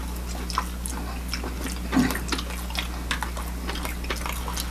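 Close-up wet chewing and mouth clicks of someone eating soft baba ghanoush, many small scattered clicks over a steady low hum.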